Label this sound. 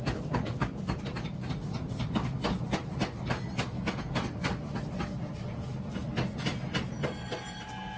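power hammer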